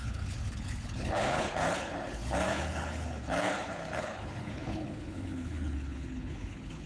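Cars cruising past at low speed with a steady low engine rumble; a red Ford Mustang blips its throttle in three or four short, loud revs between about one and three and a half seconds in as it comes by.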